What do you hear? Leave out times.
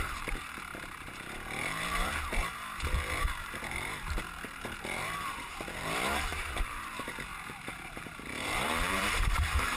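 Trials motorcycle engine revving up and falling back over and over as the bike climbs through a rocky stream bed.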